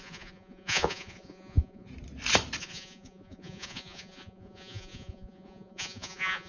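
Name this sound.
crinkle ball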